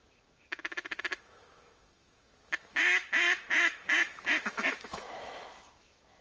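Mallard duck call blown to ducks circling overhead: a quick chuckle of rapid notes about half a second in, then a loud descending series of about eight quacks that grow shorter and quicker, ending about four and a half seconds in.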